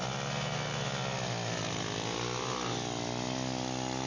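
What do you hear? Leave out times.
Small dirt-bike engines revving, rising and falling in pitch.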